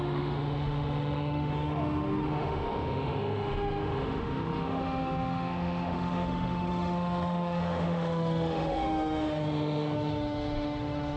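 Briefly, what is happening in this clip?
Radio-controlled model airplane engine and propeller droning in flight, its pitch slowly rising and falling as the plane manoeuvres.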